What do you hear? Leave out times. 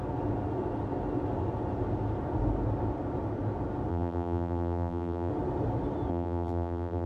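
Steady road and tyre noise from a car driving along a road, a low continuous rumble.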